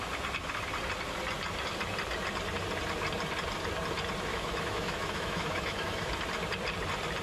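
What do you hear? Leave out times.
Traditional Nepali water mill (ghatta) running: a steady, rapid knocking rattle over a rushing hiss.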